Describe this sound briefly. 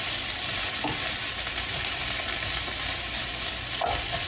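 Onions sizzling steadily in a frying pan.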